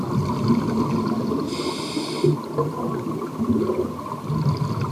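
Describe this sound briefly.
Scuba diver's regulator breathing underwater.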